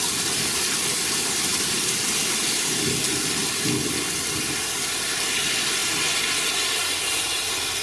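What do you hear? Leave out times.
Heavy rain falling.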